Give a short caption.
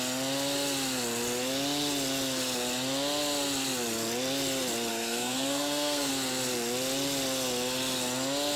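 Two-stroke brush cutter running at high revs with a nylon-cord trimmer head cutting grass.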